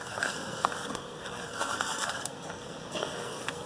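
Playing cards sliding and rustling across a cloth playmat as a ribbon spread is swept together and gathered up by hand, in several soft swishes.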